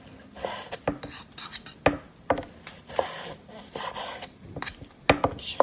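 Chef's knife slicing cooked chicken breast on a wooden cutting board: a string of irregular knocks as the blade strikes the board, a few of them louder.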